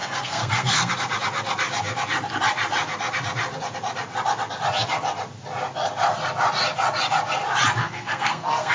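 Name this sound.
laptop clicks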